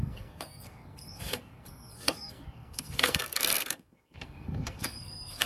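Cordless power driver with a socket extension tightening the carburetor mounting bolts on a lawn mower engine. A few short trigger blips come first, then two bursts of rapid mechanical clatter, about two and a half seconds in and again near the end.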